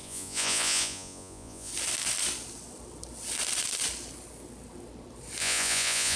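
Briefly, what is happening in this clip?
Rebuildable vape atomizer with a low-resistance 24-gauge contact coil being fired and drawn on.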